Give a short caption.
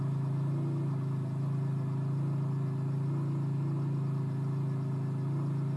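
BMW E46 M3's S54 straight-six idling steadily through a Trek titanium exhaust.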